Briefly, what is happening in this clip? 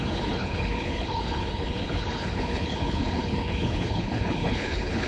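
An empty CSX coal train's hopper cars rolling past, a steady rumble of wheels on rail.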